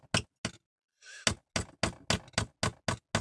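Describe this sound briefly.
Hammer tapping a nail into a taped cardboard box.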